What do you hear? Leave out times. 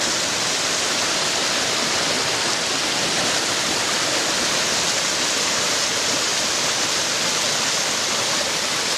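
Small cascade on a rocky mountain stream: a steady, even rush of water pouring over boulders, bright and hissy, with no breaks.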